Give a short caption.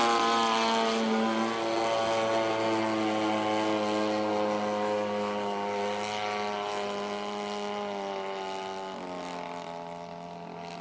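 XYZ 50cc two-stroke gas engine of a 27% CAP 232 RC model plane, turning a Xoar 20x8 propeller.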